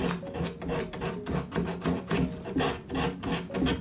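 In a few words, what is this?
sandpaper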